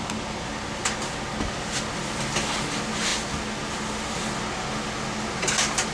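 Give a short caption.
Scattered knocks and clicks of a hard plastic caliper case being set down and opened on a workbench, over a steady low hum of room noise.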